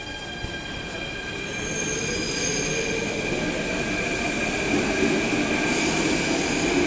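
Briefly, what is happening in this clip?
Athens Metro Line 2 train running along an underground platform.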